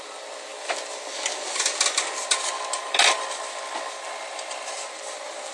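Handling noise from a phone: a few light clicks and one sharp knock about three seconds in, over a faint steady hum.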